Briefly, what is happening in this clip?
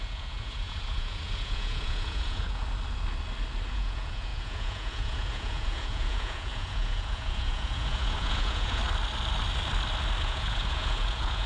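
Adventure motorcycle riding at road speed: a steady rush of wind over the microphone with the engine running underneath.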